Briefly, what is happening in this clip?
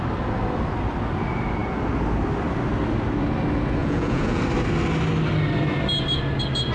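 Large modern tractors, a New Holland and a John Deere among them, driving past one after another with engines running and tyres on the road.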